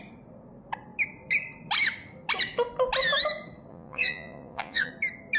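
Pet rose-ringed (Indian ringneck) parakeet giving a quick series of short squeaky chirps, with one longer wavering call about two and a half seconds in.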